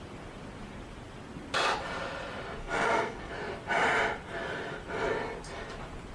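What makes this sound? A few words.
breathing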